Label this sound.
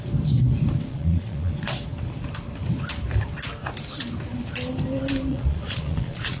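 jump rope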